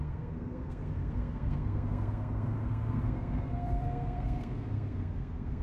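Honda Civic EK hatchback's engine heard from inside the cabin while driving. Its pitch rises steadily as the car accelerates, then drops off about four and a half seconds in.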